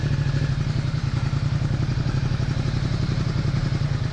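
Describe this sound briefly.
Ducati XDiavel S's 1262 cc Testastretta V-twin engine running steadily under way.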